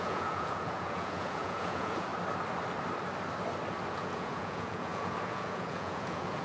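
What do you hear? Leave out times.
Engines idling steadily, mixed with wind and lapping water.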